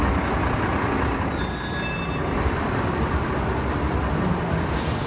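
Street traffic rumbling with a heavy vehicle's brakes squealing in high thin tones for about two and a half seconds, loudest about one and a half seconds in. A short hiss comes near the end.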